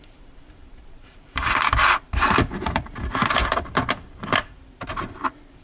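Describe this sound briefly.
Small plastic Plus-Plus pieces clicking and scraping against each other and the tabletop as they are handled and slid about.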